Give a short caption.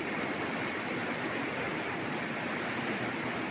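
Water-jet weaving looms running at speed: a loud, steady mechanical clatter without a break.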